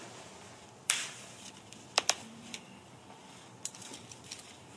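A few light, sharp clicks and taps of hands handling something, over faint room tone: a single click about a second in, a quick pair just after two seconds, and softer ticks after that.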